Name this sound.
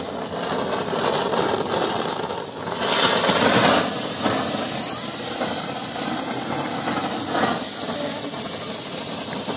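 firework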